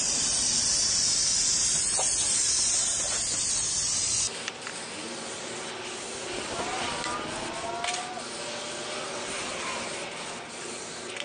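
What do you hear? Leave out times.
Aerosol can of Easy-Off oven cleaner spraying onto a heavily oxidized alloy wheel.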